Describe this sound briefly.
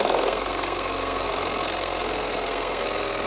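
Bowman-Bryant BM valveless twin-cylinder model steam engine running fast under steam with a rapid, steady beat. It keeps its speed while a gloved hand brakes the flywheel, a sign of the engine's power.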